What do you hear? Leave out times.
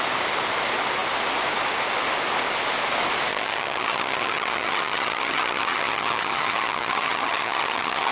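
A waterfall and the stream below it rushing over boulders: a loud, steady rush of water.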